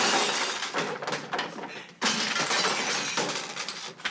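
Crashing and breaking noise with glass shattering, a long clatter of smashing objects. It drops briefly about two seconds in, then a second burst follows.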